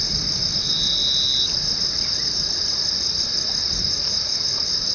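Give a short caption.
Dense, steady chorus of evening insects, shrill and finely pulsing.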